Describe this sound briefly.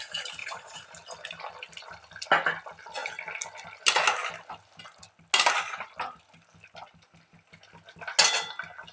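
Metal utensils and a steel bowl clinking and scraping against an aluminium pressure cooker as spice paste, fried paneer pieces and boiled potatoes are mixed in the curry. The clatters and scrapes come irregularly, in bunches.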